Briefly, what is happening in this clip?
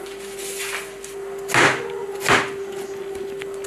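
Chef's knife chopping purple cabbage on a cutting board.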